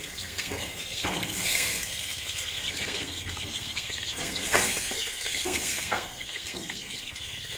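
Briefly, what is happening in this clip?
A brood of 19-day-old desi chicks peeping continuously.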